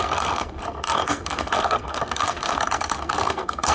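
Clear plastic blister tray being handled and pried at to free an accessory, giving irregular plastic clicks and crinkles, with a sharper click about a second in and another near the end.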